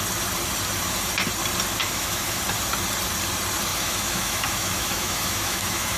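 Diced red onion sizzling steadily in oil in a nonstick pan on low heat, with a slotted spatula knocking against the pan a few times as it is stirred, the loudest knock about one and a half seconds in.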